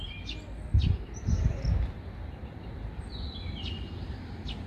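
Small birds chirping in short, high notes with falling pitch, near the start and again around three to four seconds in, over outdoor background noise. Low rumbling noise on the microphone is loudest between about one and two seconds in.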